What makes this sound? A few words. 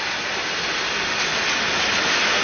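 freight train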